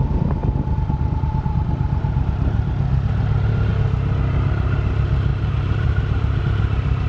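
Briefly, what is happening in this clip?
Motorcycle engine running steadily at road speed, heard from the bike being ridden.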